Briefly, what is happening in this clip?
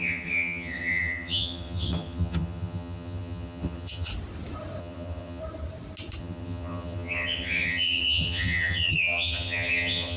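Small birds chirping and twittering on and off.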